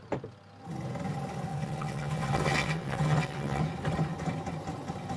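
Washing machine's spin-dryer motor starting up about half a second in, just after a click, and running with a steady hum.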